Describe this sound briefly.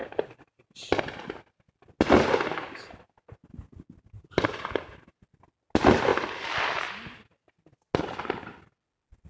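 Fireworks going off.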